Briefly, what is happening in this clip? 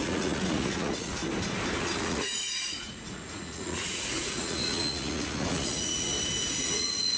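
Cars of a Norfolk Southern mixed freight train rolling steadily past.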